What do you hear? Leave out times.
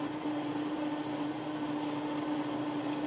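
Electric blender motor running steadily while blending puppy food into mush.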